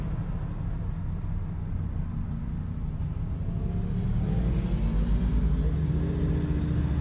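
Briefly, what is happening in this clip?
A motorhome driving along, its engine and road noise a steady low-pitched drone.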